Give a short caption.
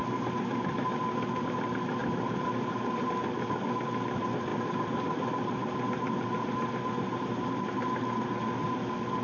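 Small benchtop metal lathe running steadily, its motor and drive giving a constant whine, while a steel spoon bit is turned.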